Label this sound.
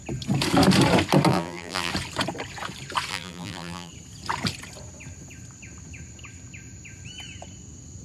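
fish handling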